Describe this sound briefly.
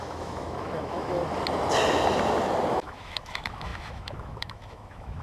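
Small waves washing in the shallow surf, with wind buffeting the microphone.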